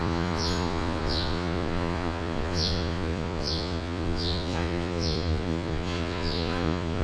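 Street ambience in a narrow city street, with a short high chirp, falling slightly in pitch, repeating about once every three-quarters of a second.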